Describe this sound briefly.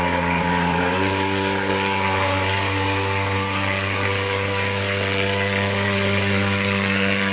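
Thermal fogging machine's pulse-jet engine running with a steady buzzing drone while it sprays insecticide fog against mosquitoes.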